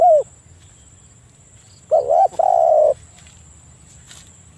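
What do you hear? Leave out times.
Spotted dove cooing.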